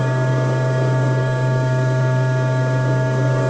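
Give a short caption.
Steady electrical hum on an old 16 mm film soundtrack.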